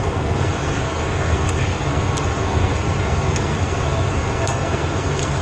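Steady low rumbling background noise with hiss, over which a few faint mouth clicks from chewing a sandwich are heard, and one sharp click about four and a half seconds in.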